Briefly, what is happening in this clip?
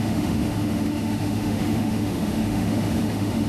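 Steady hum of an airliner's jet engines heard inside the cabin while taxiing.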